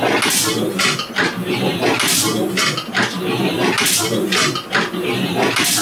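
Printing press running: sharp metallic clacks in a regular cycle, two or three clacks about every two seconds, over a steady mechanical clatter.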